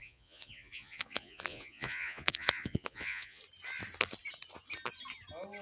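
Birds calling, among them several harsh caws in the middle stretch, over scattered irregular sharp clicks.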